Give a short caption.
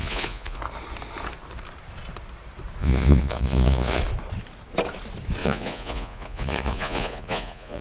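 Camping gear being handled and unloaded: scattered knocks, thumps and rustling, with footsteps.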